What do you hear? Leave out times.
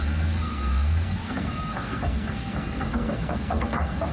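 Caterpillar wheel loader's diesel engine running and working under load.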